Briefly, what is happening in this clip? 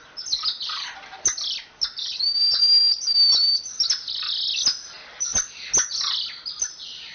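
Golden lion tamarins calling: a busy run of high-pitched chirps, trills and short whistles.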